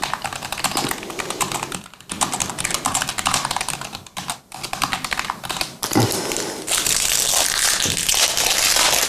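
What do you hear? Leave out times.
Foil trading-card pack wrappers crinkling and rustling in the hands as packs are handled and opened.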